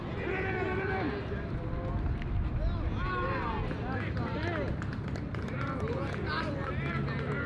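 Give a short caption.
Baseball game ambience: players and spectators chattering and calling out, with no clear words. It is broken by a few sharp single pops as pitches reach home plate.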